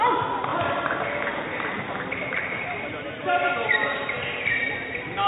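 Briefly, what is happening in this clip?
Court shoes squeaking on an indoor sports-hall floor: short scattered squeaks at varying pitch, echoing in a large hall, with a few faint knocks.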